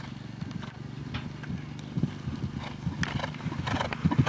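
Horse's hoofbeats on grass turf as it canters, then trots, past close by, getting louder from about one and a half seconds in, with the loudest strikes near the end.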